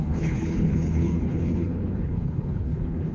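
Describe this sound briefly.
Car engine and road noise heard from inside a moving car: a steady low rumble, with engine tones that shift in pitch now and then.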